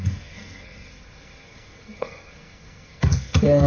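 Computer keyboard typing: after a quiet pause, a quick run of key clicks starts near the end.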